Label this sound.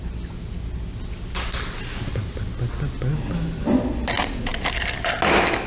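pencil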